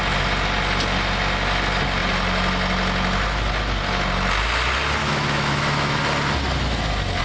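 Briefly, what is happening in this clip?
John Deere 550G crawler dozer's diesel engine idling.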